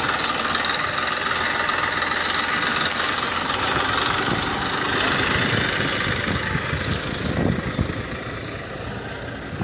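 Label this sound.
tractor engine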